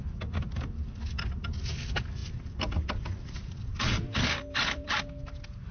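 Cordless impact wrench firing in a few short bursts on a suspension bolt, about three and a half seconds in, with a brief motor whine around them. Before that, low handling noise and scattered clicks of the socket and tool.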